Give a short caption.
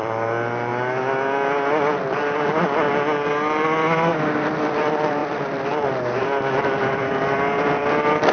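Two-stroke racing kart engine heard onboard, revving hard.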